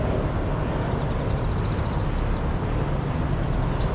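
Steady low rumble of city background noise, with traffic-like hum, and one faint click near the end.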